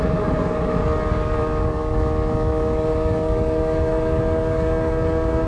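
Ferrari 430 Scuderia's flat-plane V8 through a straight-pipe exhaust, running loud at a steady engine speed while driving, a constant drone over a low rushing noise.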